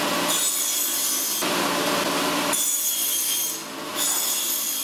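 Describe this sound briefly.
A power saw cutting bundles of dried cinnamon quills into short pieces.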